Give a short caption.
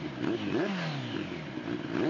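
Kawasaki ZX-10R inline-four running through a Scorpion RP-1 GP slip-on silencer. It idles steadily.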